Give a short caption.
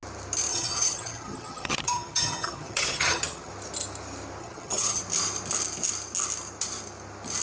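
Spatula stirring peanuts and split chana dal as they dry-roast in a nonstick pan: the seeds rattle and the spatula scrapes and clicks against the pan in irregular strokes, over a steady low hum.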